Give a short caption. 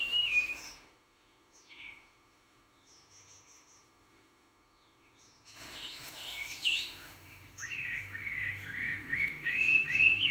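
Small birds chirping in quick, repeated rising-and-falling notes, in bouts.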